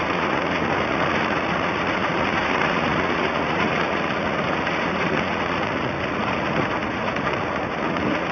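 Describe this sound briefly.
Heavy rain falling steadily on a car's roof and windshield, heard from inside the cabin, with the car's engine humming low underneath.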